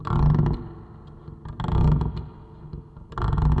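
Three loud hits about a second and a half apart. Each starts sharply with a deep rumble and a noisy crash on top, then dies away.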